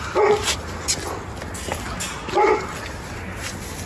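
A dog barking twice, two short sharp barks about two seconds apart.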